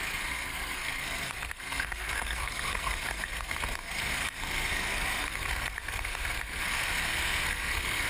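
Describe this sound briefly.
Racing kart engine running under load, its pitch rising and falling through corners and straights, heard from a helmet-mounted camera with heavy wind rumble on the microphone.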